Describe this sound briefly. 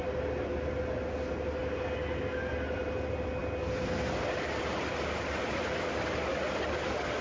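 A ferry's engine running with a steady low drone and a constant hum, under a rush of wind and water.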